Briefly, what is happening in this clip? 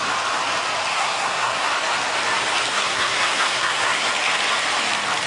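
Model railway trains running past on the layout track: a steady whirr with fast, regular clicking of the wheels over the rail joints.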